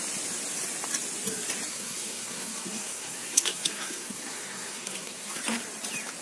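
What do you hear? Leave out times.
A small hand hoe (khurpi) digging and scraping into stony garden soil.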